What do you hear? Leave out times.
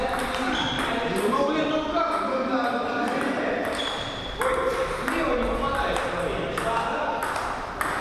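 Table tennis ball clicking off paddles and the table in rallies, many sharp ticks in quick succession, with people talking in the background.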